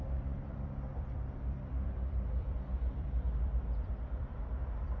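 Chainsaw's two-stroke engine running steadily at a low, even pitch.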